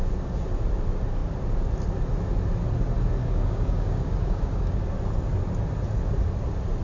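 Steady low rumble of a car's engine and tyres heard from inside the cabin as it moves slowly in city traffic.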